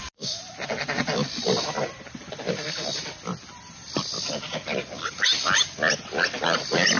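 A sow and her piglets grunting and squealing in many short, overlapping calls as they eat apples, with a flurry of higher squeals a little past the middle.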